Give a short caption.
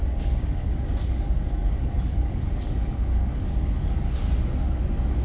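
Steady low machine rumble, like an engine running.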